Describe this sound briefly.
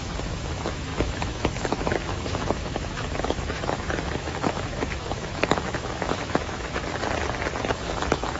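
Steady rain falling: an even hiss scattered with many small drop ticks.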